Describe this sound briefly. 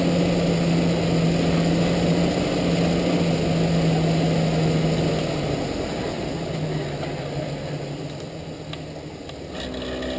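Jeep TJ engine running under way on a dirt road, with tyre and road noise.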